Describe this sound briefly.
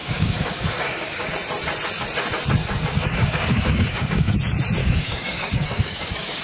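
Oxy-fuel gas cutting torch hissing steadily as it cuts thick steel plate.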